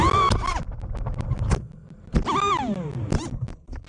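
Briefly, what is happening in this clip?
FPV quadcopter's brushless motors whining, their pitch swooping up and down with the throttle.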